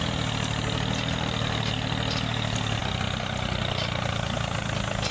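Tractor engine running steadily with a low, even hum.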